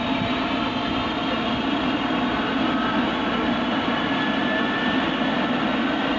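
Eurocopter EC135 helicopter running on the ground during start-up, its twin turbine engines whining steadily under the rush of the turning main rotor.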